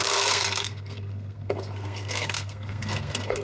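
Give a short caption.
Dry pinto beans clicking and rattling as they are handled in a crinkling plastic bag and poured and sifted in the hand.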